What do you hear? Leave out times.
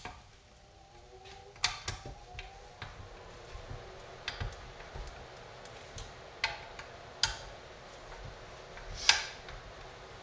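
Irregular metal clicks and taps of a hand screwdriver driving the screws that draw a chainsaw's split crankcase halves together around the new crankshaft bearings.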